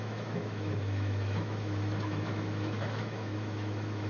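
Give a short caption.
Case backhoe loader's diesel engine running steadily at a loud level, with a deep hum.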